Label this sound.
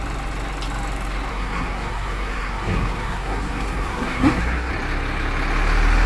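truck engine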